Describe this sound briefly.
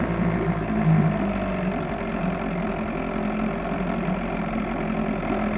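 Johnson 4 hp Deluxe two-stroke outboard motor running steadily in a test barrel.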